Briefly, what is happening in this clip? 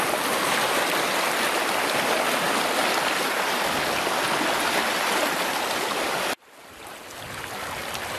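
Small sea waves washing and lapping against a rocky shore in a steady rushing wash.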